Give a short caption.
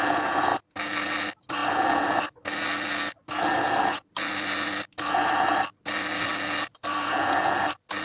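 Proxxon PD 250/e mini lathe cutting a thread with a carbide threading insert, sped up fivefold.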